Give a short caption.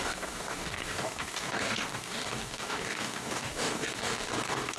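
Soft crinkling and rustling of packaging as an autographed hockey jersey is folded back into its cardboard box.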